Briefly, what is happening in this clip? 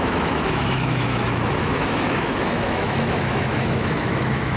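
Steady street traffic: cars, motorbikes and motorcycle tricycles passing with engines running.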